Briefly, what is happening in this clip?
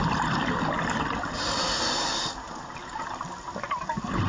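A scuba diver breathing through a regulator underwater. Several breaths come at an unhurried pace, each with a short high hiss of air and a longer bubbly rush of exhaled bubbles, heard faintly through the camera's housing.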